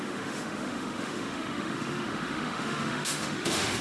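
A steady outdoor rumble of background noise with a faint whine rising slightly in pitch. Then two sharp knocks a little over three seconds in, the second one louder.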